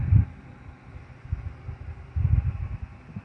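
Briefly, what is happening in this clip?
Domestic cat purring close to the microphone while being held and cuddled.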